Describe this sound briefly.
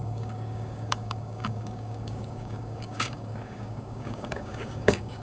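A steady low hum from a linear power supply's transformer, which is still switched on, with scattered small clicks and taps of handling.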